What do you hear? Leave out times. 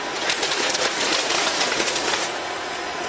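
Walking excavator with a timber harvester head: its diesel engine and hydraulics run steadily while the head's saw cuts the log in several louder, harsher bursts.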